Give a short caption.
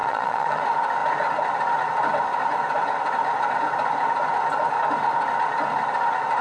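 DCC sound decoder in a Heljan OO gauge Class 45 model locomotive playing a Legomanbiffo recording of its Sulzer diesel engine through a small EM1 speaker.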